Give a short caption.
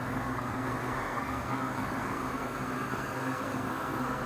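High-pressure drain jetter running, driving water through the hose and nozzle into a blocked sewer drain line.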